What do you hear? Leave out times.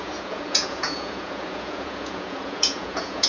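Steel serving spoon clinking against a stainless-steel bowl and plate while curry is spooned out: about seven short, sharp metallic clinks at irregular intervals.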